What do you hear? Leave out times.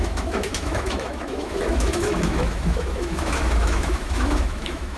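Domestic pigeons cooing over one another almost without a break in a small, enclosed loft, with scattered sharp clicks and taps.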